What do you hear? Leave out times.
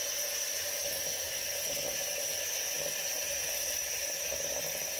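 Steam wand of a Saeco Poemia espresso machine hissing steadily with a high whistle as it spits out very hot water and steam, flushing descaling solution through the steam circuit.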